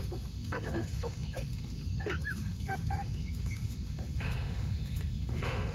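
A flock of backyard chickens clucking in short, scattered calls while they peck at napa cabbage leaves, over a steady low rumble.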